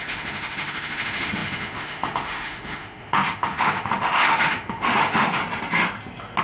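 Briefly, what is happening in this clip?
Metal palette knife scraping and smearing oil paint across a canvas in short, irregular strokes.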